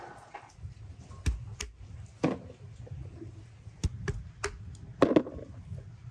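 Raw chestnuts being handled and knocked about, making a series of irregular sharp knocks and taps, about eight in all.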